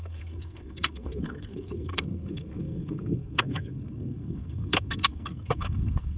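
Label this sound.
handling noises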